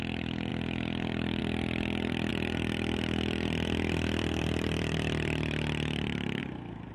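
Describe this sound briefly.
Small racing boat's engine running at speed, getting steadily louder as the boat comes close.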